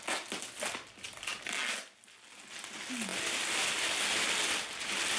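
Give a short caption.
Clear plastic bag crinkling as it is picked at and pulled open by hand.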